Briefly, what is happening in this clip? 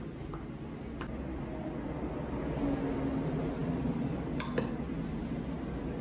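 A bus passing by.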